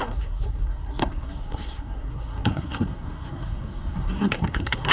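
Scattered light clicks and knocks as a plastic LED taillight housing is handled and lined up against the car's rear quarter panel, over a steady low rumble.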